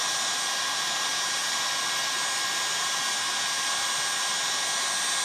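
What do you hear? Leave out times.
Heat gun blowing steadily, a continuous rush of air with a thin steady whine. It is heating an aluminium chainsaw crankcase around its main bearing seat to expand it for the bearing.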